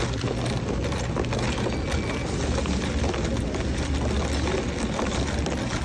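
Airport terminal background noise: a steady low hum with many small scattered clicks and taps of handling.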